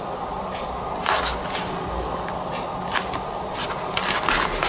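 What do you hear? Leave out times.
Headphones being handled: about five sharp little clicks spread out, the first the loudest, with a brief soft rustle between them.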